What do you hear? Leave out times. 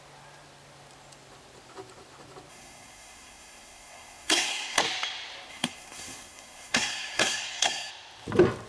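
Handsaw cutting across a wooden log in two runs of quick, even back-and-forth strokes.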